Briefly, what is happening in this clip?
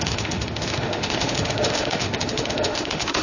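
Computer keyboard being mashed frantically, with flat hands slapping many keys at once.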